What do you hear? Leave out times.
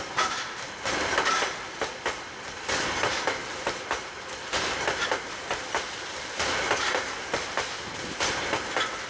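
Loaded coal hopper cars of a freight train rolling past close by, their wheels clattering over the rail joints in a clickety-clack.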